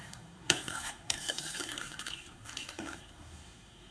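A steel spoon stirring thick gravy in a steel kadhai, with two sharp clinks of the spoon against the pan about a second apart near the start, then quieter stirring.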